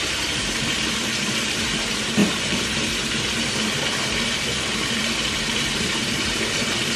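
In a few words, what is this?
pouring water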